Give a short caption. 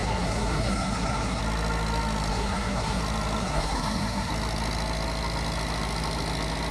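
Massey Ferguson 185 tractor's diesel engine running steadily under load as it works through a flooded paddy field.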